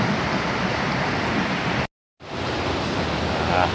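Steady rush of a swift river and its small cascades over rocks, broken by a brief moment of total silence just after two seconds in.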